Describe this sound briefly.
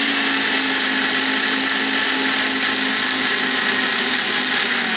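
Countertop blender running full of a thick cashew and pimento cheese sauce: a steady motor hum with a fast churning pulse.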